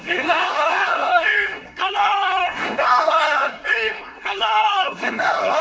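A group of young men shouting slogans in unison, in short repeated phrases.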